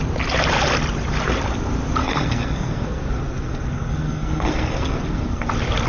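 Irregular sloshing splashes of a person wading through shallow water and reaching into it, over a steady low rumble of wind.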